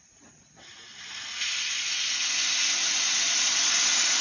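Steam hissing steadily from the open cylinder drain cocks of Northern Rock, a 15-inch gauge steam locomotive. The hiss builds up about half a second in and then holds loud and even.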